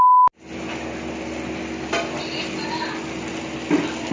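A loud steady beep tone cuts off about half a second in. Then meat sizzles on an electric samgyupsal grill plate, with metal tongs clacking against the pan near the end.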